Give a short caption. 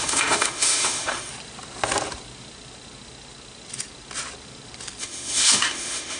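A deck of oracle cards being shuffled by hand.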